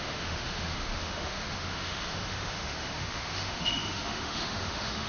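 Outdoor ambience: wind rumbling on the microphone, with a few short bird chirps, one clearer chirp about three and a half seconds in.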